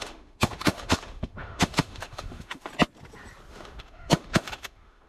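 A volley of shotgun fire from several hunters shooting at Canada geese: about a dozen shots in quick, ragged clusters, trailing off about four and a half seconds in.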